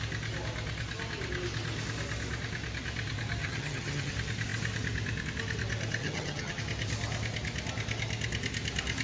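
Frick horizontal stationary steam engine and its belt-driven machinery running steadily: an even mechanical clatter with a fast, regular ticking over a constant low hum.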